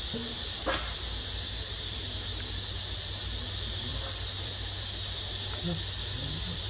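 Steady high insect drone in the forest, with a low hum beneath it and a few faint, brief voices now and then.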